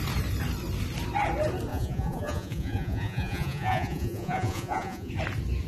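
Chickens calling, with a rooster crowing: several short calls from about a second in, over a low steady rumble.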